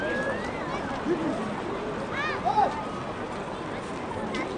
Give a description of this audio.
a rollercoster for one person at a time, the cart were pulled to a high point and took than his way along the rails